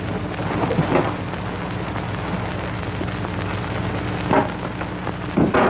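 Steady low hum and hiss of an old film soundtrack, broken by a few sharp clicks: one about a second in, one near four and a half seconds, and two close together near the end.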